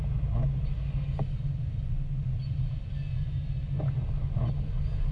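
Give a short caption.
Steady low rumble of a car driving on a wet, slushy road, heard from inside the cabin, with a few short faint ticks now and then.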